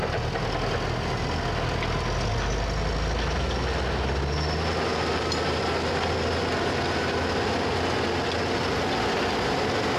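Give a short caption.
Fendt 718 Vario tractor's diesel engine running steadily while working a field with a Maschio implement.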